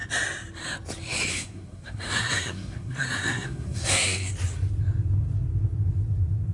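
A woman gasping and whimpering in fear, a series of sharp ragged breaths about once a second. A low steady rumble comes in about five seconds in.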